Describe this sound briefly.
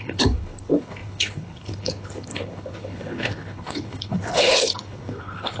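Close-miked eating of La Paz batchoy noodle soup: wet chewing and lip smacks.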